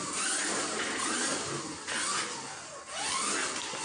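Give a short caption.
Kyosho Mini-Z RC car's small rear-mounted electric motor whining, rising and falling in pitch again and again as the throttle is squeezed and let off around the corners.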